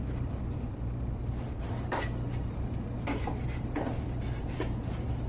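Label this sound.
wooden furniture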